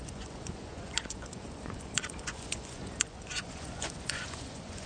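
A small fire crackling with sharp, irregular pops and crackles as the hem of blue fluffy fleece pants burns over embers, over a low steady rumble.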